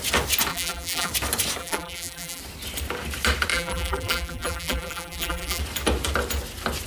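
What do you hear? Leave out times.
Irregular small metallic clicks and taps as the loosened housing bolts of a Group 2 Galtech hydraulic gear pump are spun out by hand.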